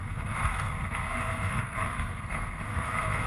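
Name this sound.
wind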